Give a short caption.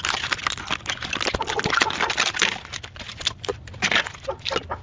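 Hard plastic battery casing and 18650 lithium-ion cells clicking and clattering as a laptop battery pack is pulled apart by hand and the cells are set down on a concrete block. The sound is a dense, irregular run of small knocks and clicks.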